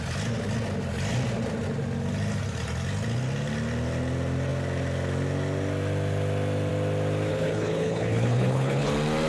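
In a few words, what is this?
car engine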